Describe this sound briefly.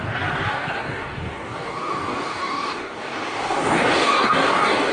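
Traxxas Slash electric RC truck driving, its motor whining up and down in pitch with the throttle over a rushing noise.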